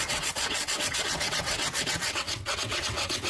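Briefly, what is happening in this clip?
Hand sanding of a sword's metal knuckle guard and hilt with 120-grit aluminum oxide abrasive cloth: fast back-and-forth rubbing strokes of grit on metal.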